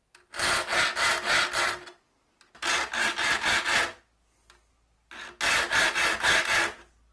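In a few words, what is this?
saw file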